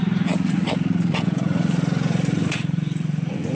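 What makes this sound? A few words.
engine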